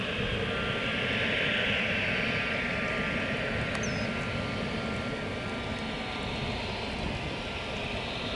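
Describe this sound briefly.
Embraer ERJ-195's General Electric CF34 turbofan engines running, a steady rush of jet noise.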